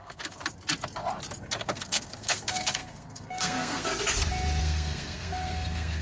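Keys jangle and click in the ignition of a Ford Expedition. About three and a half seconds in, the starter cranks briefly and the engine catches and settles into a steady idle. Over it the door-ajar chime beeps in short repeated tones.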